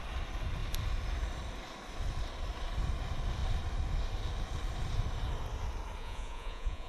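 Wind buffeting the microphone in an uneven, gusty rumble, with a broad rush of wind through tree leaves.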